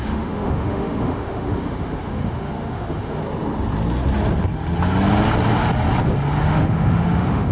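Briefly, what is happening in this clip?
Ford Fusion sedan pulling away from a stop and driving off, with a steady low rumble throughout.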